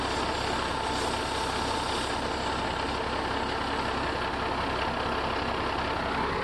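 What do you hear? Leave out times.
Caterpillar 12G motor grader's diesel engine idling steadily.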